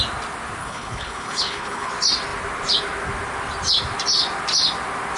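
A bird calling with repeated short, sharp chirps, irregularly spaced and coming closer together in the second half.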